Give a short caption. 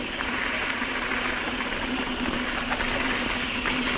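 Wind rushing over the microphone and tyres rolling on dirt and loose rock as a mountain bike descends fast.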